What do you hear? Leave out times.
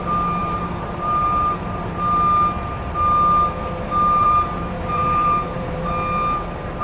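Truck reversing alarm beeping.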